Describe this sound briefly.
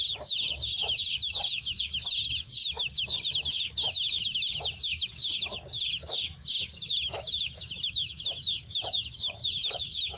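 Many young chicks peeping without pause, a dense high chirping of overlapping short calls, with a few faint soft knocks beneath.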